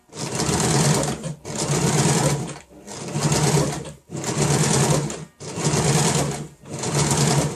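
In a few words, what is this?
sewing machine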